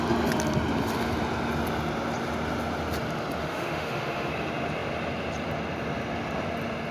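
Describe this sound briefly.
Combine harvester running steadily under load as it threshes wheat and blows chopped straw and chaff out of its rear chute.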